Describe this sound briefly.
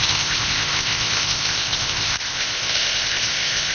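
Chicken pieces frying in hot oil in a karahi.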